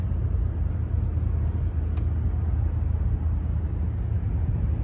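A steady low rumble of outdoor background noise, with a faint click about two seconds in.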